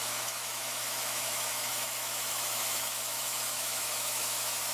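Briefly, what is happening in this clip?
Central Machinery 4x36 belt and disc sander running with a steady hum while a rubber belt-cleaning stick is pressed against the moving sanding belt, giving a dense hissing scrub.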